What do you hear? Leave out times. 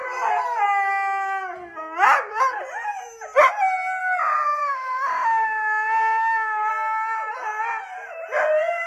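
Husky howling in long, wavering, drawn-out 'woo-woo' howls that rise and fall in pitch, with short breaks between them, the dog's 'talking' vocalisation.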